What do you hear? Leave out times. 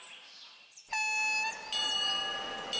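Rolling train noise fading out.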